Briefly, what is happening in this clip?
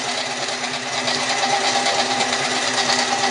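Small metal lathe running steadily, spinning a Nema 23 stepper motor that is being used as a generator.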